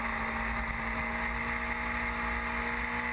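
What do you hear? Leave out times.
Motorcycle engine running hard at steady road speed, its pitch drifting slowly up and down with the throttle through the bends, under heavy wind rush on the microphone.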